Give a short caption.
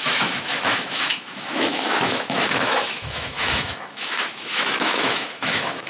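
Zippers being pulled and bags handled while packing luggage.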